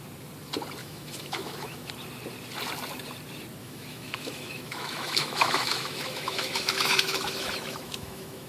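Splashing at the water's surface from a topwater lure and a hooked fish thrashing on it, with a few sharp ticks in the first two seconds and the splashing at its loudest past the middle.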